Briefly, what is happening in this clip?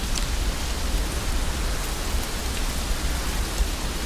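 Heavy rain falling steadily, with scattered close drops ticking and a low rumble underneath.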